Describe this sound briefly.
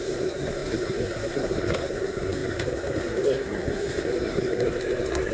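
Meepo Mini 2 electric skateboard riding over a packed dirt, leaf-strewn trail, its wheels making a steady rough rolling noise, with a few faint clicks.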